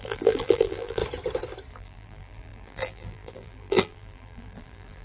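Water poured from a plastic bottle into a stainless steel pot for about two seconds, then stopping. A second or so later come two sharp metallic clinks about a second apart, as the pot is set onto the small alcohol stove.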